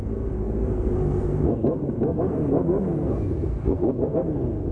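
Motorcycle engines running, then from about two seconds in several quick revs rising and falling in pitch, overlapping one another.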